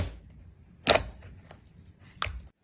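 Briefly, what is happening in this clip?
Slime being pressed and poked by hand.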